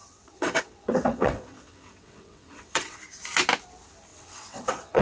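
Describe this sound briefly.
Irregular sharp clicks and light knocks, about a dozen, from long metal tweezers and a plastic tub being handled against a small glass terrarium.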